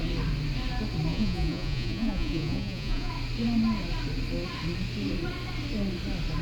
Vintage shop, Cicadas sound, r, Traffic sound, Tourists chatting under the tree, Binaural recordings, Sony PCM D100+ Soundman OKM II
Emei Township, Hsinchu County, Taiwan